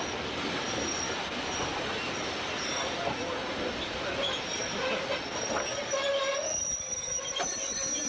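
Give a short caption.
Railway carriage wheels squealing against the rail on a tight curve, heard from the carriage window over the train's running noise.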